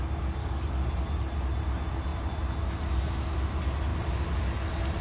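CSX diesel freight locomotives, a GP38-2 leading a GP40-2, idling: a steady low rumble with a faint steady hum above it.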